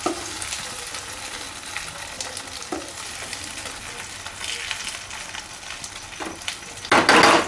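Dhokla batter sizzling gently in hot oil in a nonstick kadai, a steady faint hiss with light scrapes as a steel spoon spreads the batter. A brief, much louder burst comes near the end.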